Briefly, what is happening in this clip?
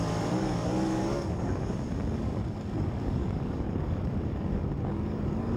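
Outlaw sprint car's engine at racing speed on a dirt oval, heard from inside the cockpit, its note rising and falling again and again as the driver gets on and off the throttle around the laps.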